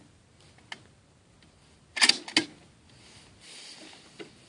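A few sharp mechanical clicks, with a louder cluster of clicks and knocks about two seconds in.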